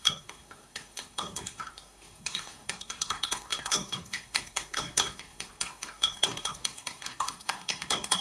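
Wooden chopsticks clicking quickly and irregularly against a ceramic bowl as raw eggs are beaten with cornstarch and seasoning, each tap with a brief ring. The tapping thins out near the end.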